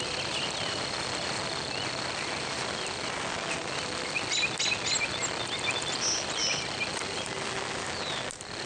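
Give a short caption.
Outdoor ambience: insects trilling on one steady high note that stops and starts, with birds chirping now and then and a few sharp clicks.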